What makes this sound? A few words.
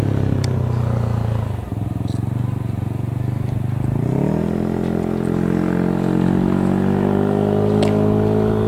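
engine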